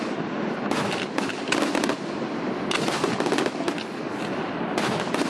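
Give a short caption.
Professional fireworks display.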